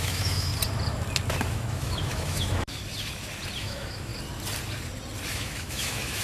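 Outdoor ambience: scattered short high chirps and a few sharp clicks over a steady low rumble. The sound cuts abruptly about three seconds in, and the rumble is quieter after the cut.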